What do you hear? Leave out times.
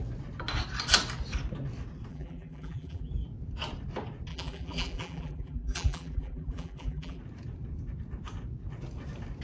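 Hand ratchet clicking in short repeated strokes as it tightens the bolts at a mountain bike's handlebar stem.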